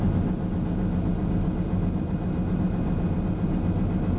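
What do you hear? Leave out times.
Heavy diesel farm machinery running steadily at a constant engine speed: a loud, even drone with no change throughout.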